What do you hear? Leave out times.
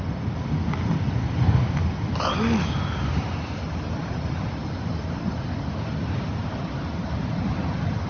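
Freight train of autorack cars rolling past, a steady low rumble of wheels on rail.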